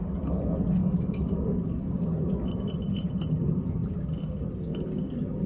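Dark soil substrate poured from a plastic tub into an empty glass fish bowl: light clinks and patters of grains and the tub against the glass, clustered around a second in and again two and a half to three and a half seconds in, over a steady low hum.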